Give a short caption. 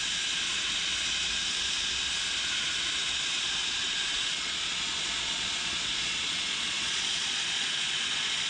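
Belt grinder running with a steel knife blade held against its 240-grit compact-grain belt to grind the bevels: a steady, loud hiss of abrasive on steel over the machine's running.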